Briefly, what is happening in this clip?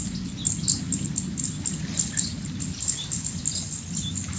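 Rural daytime ambience.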